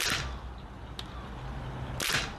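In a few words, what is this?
airsoft pistol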